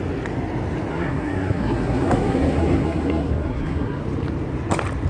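Street traffic noise, a car passing that swells to its loudest around the middle and fades again, with a sharp click about four and a half seconds in.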